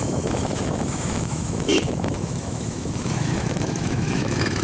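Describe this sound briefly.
Motorcycle engine running steadily as the bike is ridden along a road.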